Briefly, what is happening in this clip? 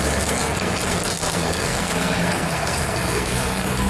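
Clear liquid poured in a steady thin stream onto foam and glitter in a bowl, with a continuous fine pattering and fizzing as the foam takes it in.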